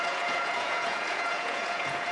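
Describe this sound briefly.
Sounds of a badminton match in an arena hall.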